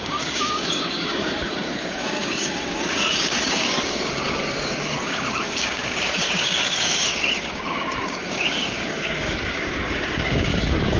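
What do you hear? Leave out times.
Radio-controlled scale crawler trucks driving through muddy water.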